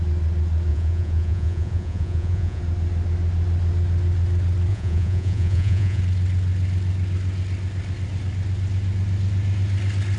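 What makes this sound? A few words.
train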